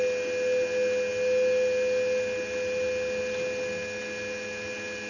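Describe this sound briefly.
Fuel injector test bench running a flow test, its injectors spraying into graduated cylinders.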